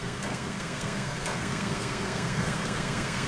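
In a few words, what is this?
fried chicken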